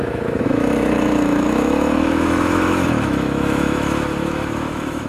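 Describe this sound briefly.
KTM 500 EXC-F enduro bike's single-cylinder four-stroke engine running under way off-road, revs rising and falling with the throttle.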